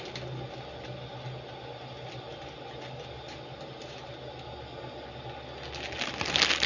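Steady low rumble and hiss of a pot of coconut-milk chicken soup cooking on the stove. Near the end a metal ladle dips into the pot with a brief scraping clatter.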